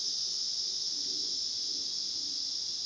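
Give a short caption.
Summer insect chorus in the forest: a dense, steady, high-pitched buzz.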